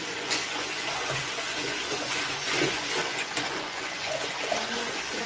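Water running steadily into a manual twin-tub washing machine's tub while wet clothes are lifted and dunked for rinsing, with four brief sharp sounds as the clothes are handled.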